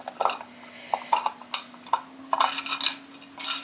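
Scattered light clicks and clinks of hard plastic removable veneers being handled and fitted over the teeth, over a faint steady hum.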